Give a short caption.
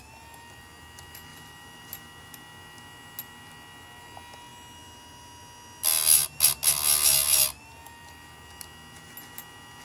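Chicago Electric bench chainsaw-chain sharpener.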